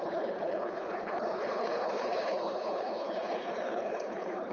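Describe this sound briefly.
Radio-controlled construction vehicles running: a steady mechanical whine from their motors that rises and falls in pitch.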